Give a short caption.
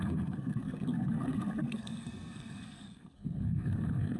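Scuba diver breathing through a regulator underwater.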